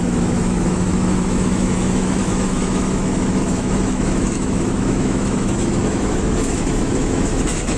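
Intercity bus running at highway speed, heard from inside the cab: a steady low engine hum over constant road and tyre noise.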